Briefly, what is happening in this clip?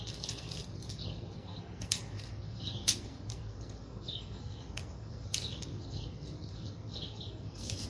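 Tent pole sections clicking and knocking together as the poles are unfolded and fitted, in irregular sharp clicks, with birds chirping now and then.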